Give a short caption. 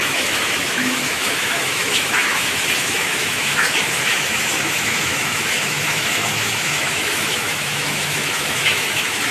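Steady rain falling, a continuous hiss with a few louder drops ticking here and there.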